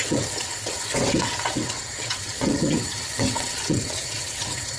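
Spatula stirring a tomato and wine sauce in a stainless steel pressure-cooker pot: faint, irregular soft scrapes and taps against the pot over a light sizzle of the simmering sauce.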